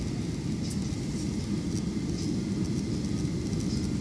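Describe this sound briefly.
Steady low rumble of jet engines and rushing air heard from inside an airliner cabin, a Boeing 737 on its landing approach.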